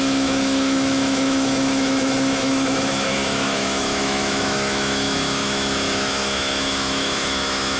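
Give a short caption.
Ryobi P238 18V impact driver hammering a half-inch lag screw into a wooden post, under heavy load. A couple of short bursts come first.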